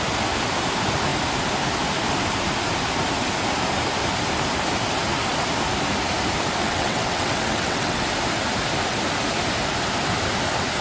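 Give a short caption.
Tiered waterfall cascading over rock ledges into a plunge pool: a steady, even rush of falling water.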